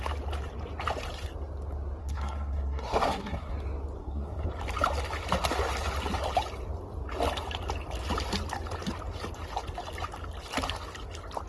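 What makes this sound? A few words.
fish splashing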